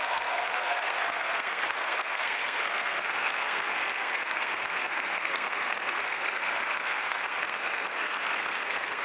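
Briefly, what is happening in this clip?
A large audience applauding steadily, a long welcoming ovation as a speaker is called to the stage.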